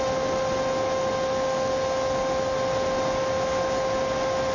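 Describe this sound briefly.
Electric motor and propeller of a Flinch FPV flying wing heard from its onboard camera: a steady high whine held at one pitch, over a constant rush of wind noise.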